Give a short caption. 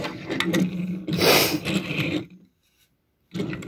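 Rubbing and scraping handling noise from a hand brushing right against the camera while diecast toy cars are shifted about on a wooden table.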